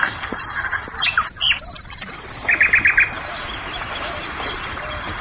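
Several small birds chirping and calling, with high trills, a few falling notes and a quick run of five notes about two and a half seconds in, over the soft wash of small waves breaking on a sandy shore.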